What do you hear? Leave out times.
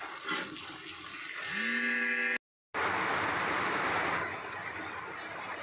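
Water heating in a steel pot on the stove, making a steady rushing hiss.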